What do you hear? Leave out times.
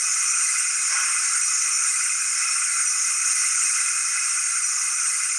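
Loud, steady steam hiss from a Bachmann prairie tank model locomotive's Zimo sound decoder, playing through its small speaker. It starts and cuts off suddenly.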